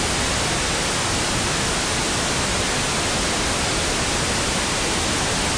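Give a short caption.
Loud, even static hiss like white noise, unchanging, with no engine note, knock or other sound standing out.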